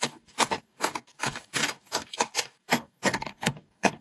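Small cosmetic bottles and sample packets being set down into plastic drawer-organiser compartments: a quick, irregular series of sharp clicks and taps, about four a second.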